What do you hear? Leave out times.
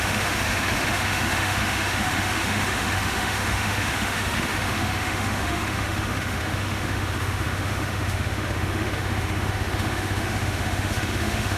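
Morgan Roadster's 3.7-litre V6 engine idling steadily.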